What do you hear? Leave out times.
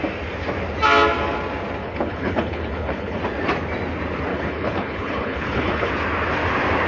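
Freight train moving slowly through a rail yard: a diesel locomotive runs with a steady low rumble.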